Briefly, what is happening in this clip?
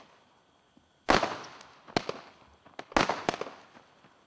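Global Fireworks Rain of Terror 90-shot barrage cake firing shot after shot: a run of sharp bangs, each trailing off.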